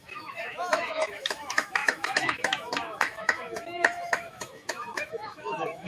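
Hand clapping, quick claps at about four or five a second, starting about half a second in and running for some four seconds, with voices nearby.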